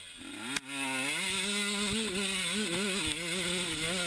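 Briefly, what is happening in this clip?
2013 KTM 150 XC's single-cylinder two-stroke engine being ridden hard: quick revs up and down on and off the throttle.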